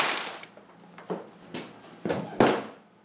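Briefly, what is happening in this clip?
Objects being handled and moved about: a string of irregular knocks, bangs and rustling.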